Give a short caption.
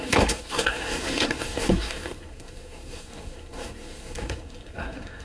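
Handling noise from wiring and connectors in a battery compartment.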